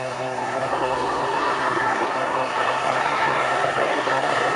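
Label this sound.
engine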